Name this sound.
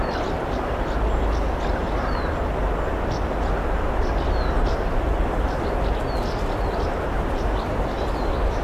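wind and birds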